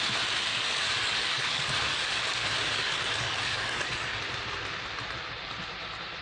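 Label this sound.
model train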